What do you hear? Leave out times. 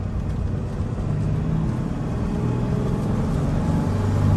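Cab interior of a 2003 Toyota Tacoma five-speed manual 4WD pickup on the move.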